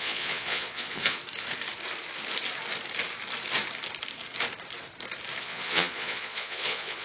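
Clear plastic wrap crinkling and rustling as it is pulled and peeled off a mattress, with sharp crackles every second or so.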